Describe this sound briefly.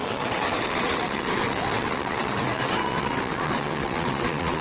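Steady road traffic noise on a city street, with vehicles passing close by and people talking in the background.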